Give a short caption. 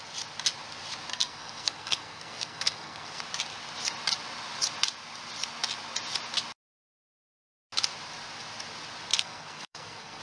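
Tarot cards being shuffled by hand: an irregular run of sharp card clicks and snaps over the steady hum of a room air conditioner.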